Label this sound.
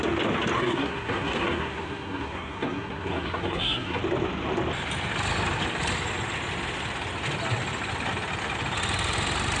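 tractor engine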